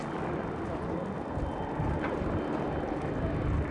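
Outdoor street ambience: a steady, uneven rumbling noise with no clear voices, and one faint short sound about two seconds in.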